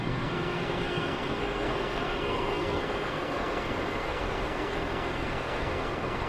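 Case tractor's diesel engine idling steadily.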